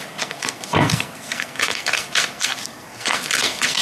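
Tarot cards being shuffled and handled: a run of irregular soft snaps and flicks of card stock, the loudest about a second in.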